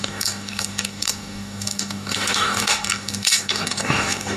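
Plastic clicks and scrapes from hands working a stiff-fitting part of a Neewer TT520 speedlight flash: a scattering of sharp separate clicks with some rubbing between them.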